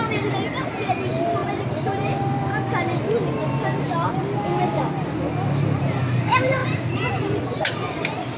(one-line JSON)
{"title": "Parc des Buttes-Chaumont, Paris, France - Buttes Chaumont Park [Paris]", "date": "2011-05-16 15:14:00", "description": "Un samedi, Des enfants jouent avec un pistolet en plastique au parc .foule.des mister freezes.\nKids playing with a toy gun in the park.Nice Day.", "latitude": "48.88", "longitude": "2.38", "altitude": "66", "timezone": "Europe/Paris"}